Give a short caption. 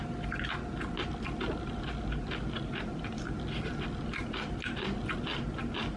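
Close-up chewing and mouth sounds from eating cold naengmyeon noodles, with many small clicks.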